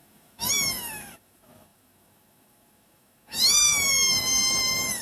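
A 29-day-old kitten meowing twice: a short call that falls in pitch, then near the end a long, high, drawn-out meow that drops away at its close.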